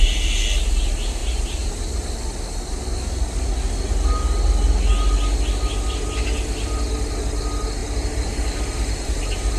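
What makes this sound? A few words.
magpie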